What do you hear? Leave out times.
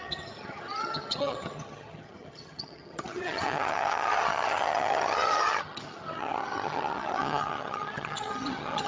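Basketball being dribbled on a hardwood gym floor, with sneakers squeaking and people talking and shouting in the gym.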